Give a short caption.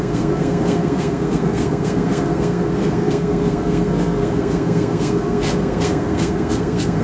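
Paintbrush bristles stroking and dabbing across wet watercolor paper: a run of small scratchy ticks over a steady low hum.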